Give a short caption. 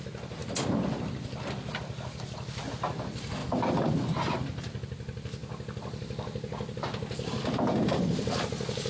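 A steady engine drone.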